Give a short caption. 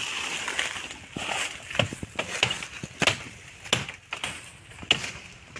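Dry bamboo leaves and twigs crunching and crackling as someone moves through a bamboo thicket, with a run of sharp, irregular cracks and snaps.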